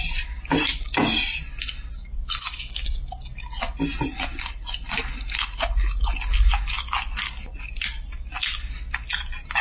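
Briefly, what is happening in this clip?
Close-miked chewing and crunching of crispy fried food: many irregular crisp crunches, a few of them louder.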